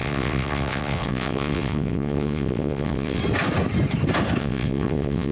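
Diesel engines of a hydraulic excavator and a dump truck running steadily as the excavator works, with a steady whine that cuts out and returns and several short knocks.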